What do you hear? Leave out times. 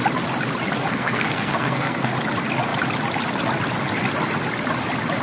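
Steady wet swishing of a runny egg-and-oil batter being whisked in a ceramic bowl with a spring whisk.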